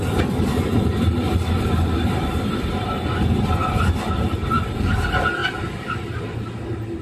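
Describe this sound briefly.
Sapporo streetcar M100-class tram running along the track, heard from inside the car as a steady low hum and rumble.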